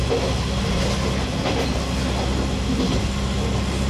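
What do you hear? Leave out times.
KiHa 120 diesel railcar running along the line, its engine drone and wheel clicks over the rail joints heard throughout.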